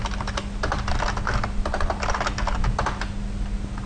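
Typing on a computer keyboard: a quick run of keystrokes that stops about three seconds in.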